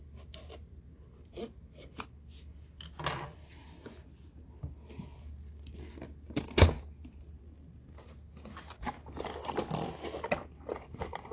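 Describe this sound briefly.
A laptop's cardboard packaging being handled and opened: scattered scrapes, rubs, taps and tearing of cardboard and seal stickers.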